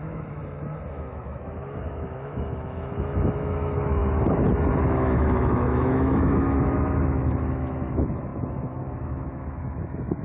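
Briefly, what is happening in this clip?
Snowmobile engines running and revving, loudest early on; later a snowmobile engine's pitch rises and falls repeatedly with the throttle as the sled climbs a steep snow slope.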